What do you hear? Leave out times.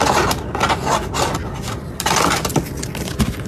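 A trading card slid into a clear rigid plastic top loader by hand: faint scattered scrapes and small plastic clicks.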